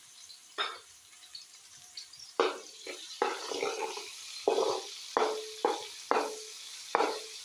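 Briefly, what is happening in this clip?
Chopped red onion sizzling in oil in a steel pan, a steady frying hiss.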